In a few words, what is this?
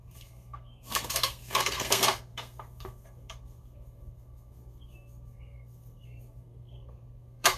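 flour bag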